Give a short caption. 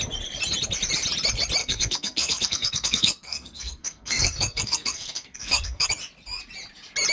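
A flock of peach-faced lovebirds chattering nonstop in dense, high-pitched chirps, with the flutter of wings as birds take off.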